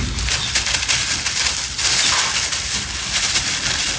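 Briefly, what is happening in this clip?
Thin plastic bag crinkling and rustling as powder is shaken out of it into a plastic bucket.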